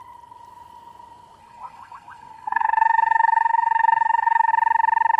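Banded rubber frog calling: one loud trill lasting about three seconds, starting about two and a half seconds in. A faint steady high tone runs underneath, with a few short rising chirps just before the trill.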